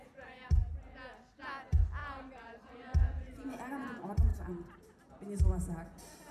berlin, strasse des - we are heros
surprise for many youngsters at the demo: famous german band Wir Sind Helden gives short beneficial concert